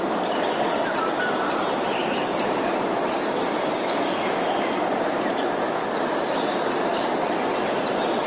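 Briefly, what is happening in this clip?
Steady outdoor ambience: an even background hiss with insects droning at a few constant high pitches.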